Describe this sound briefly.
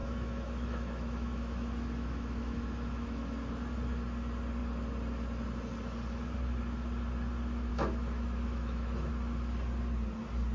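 Komatsu PC130 excavator's diesel engine idling steadily, a constant low rumble with a steady hum.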